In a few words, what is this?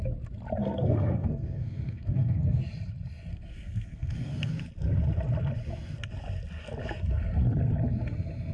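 air bubbles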